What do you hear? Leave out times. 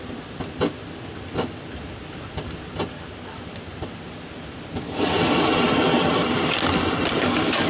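A metal cook pot and camp stove being handled, with a run of small clinks and knocks.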